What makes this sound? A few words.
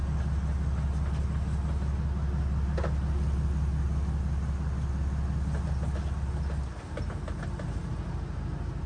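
vehicle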